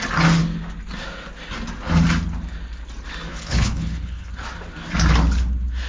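A man's heavy, strained breaths and grunts, about five of them spaced a second or two apart, mixed with scraping and rubbing of clothing and the camera against rock as he crawls through a very narrow tunnel.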